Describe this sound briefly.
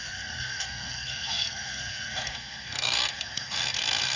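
Radio-controlled hydraulic excavator working: a steady high-pitched mechanical whine from its pump and servos.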